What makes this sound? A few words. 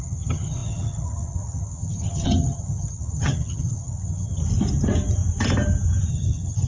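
grill tongs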